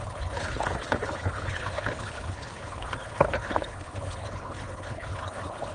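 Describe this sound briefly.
Water trickling and splashing in a bucket of soapy water as plastic pool grating sections are handled and scrubbed by hand, with scattered light clicks and knocks of the plastic.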